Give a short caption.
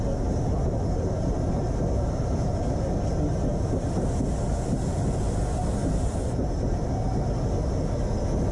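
Taff Vale Railway No. 85 steam locomotive running along the line, heard close up from its boiler top: a loud, steady rumble with no clear beat.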